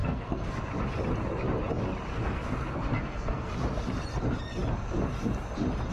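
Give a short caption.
Running gear of D&RGW 491, a narrow-gauge 2-8-2 steam locomotive, heard close at its fourth driving wheel: a steady, loud clatter and rumble of steel wheels on rail. The engine is working hard up a steep grade, and the inside flange rubs against the rail on the curve.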